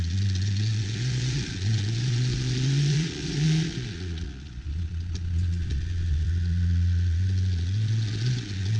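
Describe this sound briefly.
Off-road 4x4's engine revved up and down over and over.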